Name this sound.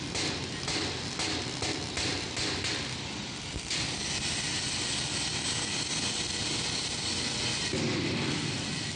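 hammer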